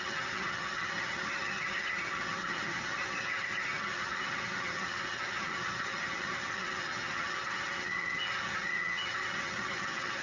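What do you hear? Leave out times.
RCA 3700F cassette deck's tape transport running: a steady whir and hum from the capstan motor, belts and flywheels.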